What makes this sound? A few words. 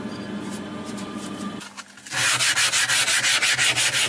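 sanding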